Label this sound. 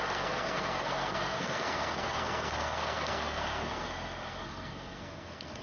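truck engine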